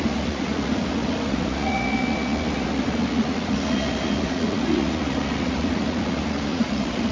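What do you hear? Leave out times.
JR Kyushu 883 series electric train standing at the platform, its onboard equipment giving a steady hum.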